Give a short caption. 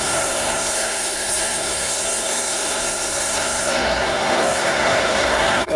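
Table saw running while wooden roof slats are crosscut to length on a crosscut sled.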